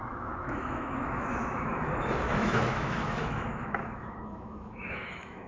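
A vehicle passing by: a broad rushing noise that swells to a peak about halfway through and fades away, with a sharp click about four seconds in.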